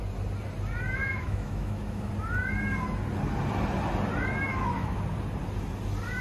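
Ginger stray cat meowing repeatedly: about five short meows, each rising then falling in pitch, roughly one every second and a half.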